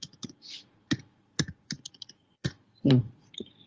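Computer keyboard typing: about a dozen irregular keystroke clicks as a line of numbers is entered. A short voiced sound comes about three seconds in.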